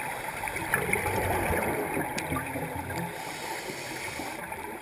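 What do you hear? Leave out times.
Scuba regulator breathing heard underwater.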